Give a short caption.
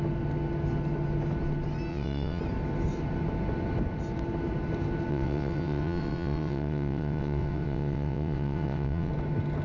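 Steady cabin noise inside a Boeing 737-800 taxiing at low power: the CFM56-7B engines and cabin air system make an even hum with several constant tones that hold the same pitch throughout.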